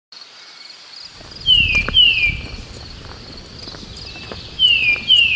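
A forest bird whistling a pair of falling notes, twice, about three seconds apart, over a steady high trill of insects.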